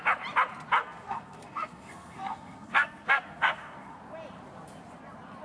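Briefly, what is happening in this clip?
A dog barking in quick runs of several sharp barks, again and again, over a steady murmur of background voices.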